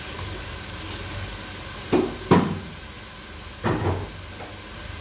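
Chicken and carrot pieces sizzling steadily as they fry in a pot. Three sharp knocks come about two seconds in, half a second later, and again near four seconds.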